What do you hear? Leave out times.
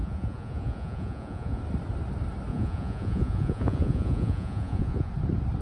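City street traffic: cars passing on a wet road, with wind rumbling on the microphone.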